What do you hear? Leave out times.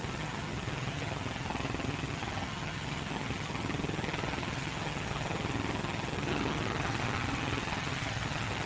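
MV-22 Osprey tiltrotor's engines and rotors running steadily with a faint whine.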